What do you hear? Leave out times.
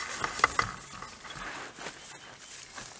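Handling noise as a backpack is strapped onto an inflatable packraft's bow.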